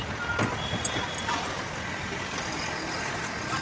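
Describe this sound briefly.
A few sharp metallic clicks and knocks from a wrench working on an air conditioner outdoor unit's pipe fittings.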